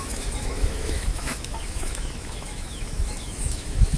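Farmyard background with faint, short bird calls over a steady low rumble of wind on the microphone.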